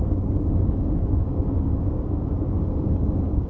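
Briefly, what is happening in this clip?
Steady low rumble of road and engine noise inside the cabin of a 2020 Toyota RAV4 with its 2.5-litre four-cylinder, driving along.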